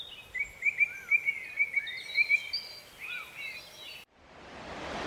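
Birds singing, one repeating a short chirp about four times a second among other higher calls. A little past three and a half seconds in it cuts off sharply and a steady rushing noise swells in its place.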